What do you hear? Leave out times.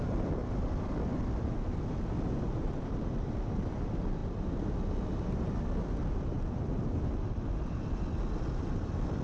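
KTM Duke 390's single-cylinder engine running while riding at speed, mixed with a steady rush of wind over the microphone.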